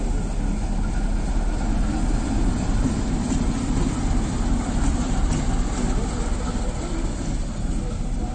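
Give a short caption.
ChME3 diesel shunting locomotive rolling past close by, its six-cylinder diesel engine running with a heavy low rumble.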